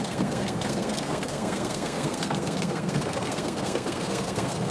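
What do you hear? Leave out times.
Heavy thunderstorm rain pouring down steadily.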